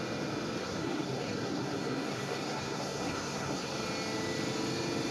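Automatic film lamination machine running steadily: a constant mechanical hum and hiss from its motors and rollers, with faint steady tones.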